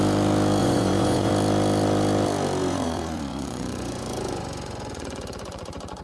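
Walk-behind gas lawn mower running steadily, then shut off about two seconds in; the engine and blade spin down, the pitch falling and the sound fading over the next few seconds.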